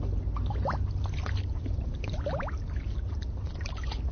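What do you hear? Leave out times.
Water bubbling and gurgling at the edge of a lake: irregular small plops over a steady low rumble.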